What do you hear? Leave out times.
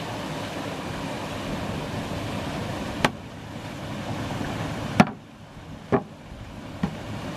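Steady rush of water pouring through a reservoir outlet flume into a corrugated culvert pipe, the gravity-fed flow that floods the cranberry beds. A few sharp knocks sound over it.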